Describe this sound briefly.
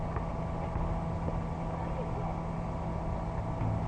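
A basketball bouncing now and then on a hard court, as a few sharp, irregularly spaced knocks over a steady hum.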